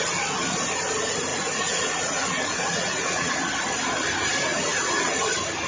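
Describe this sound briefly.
Sawmill machinery running.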